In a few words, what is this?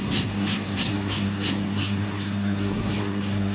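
marker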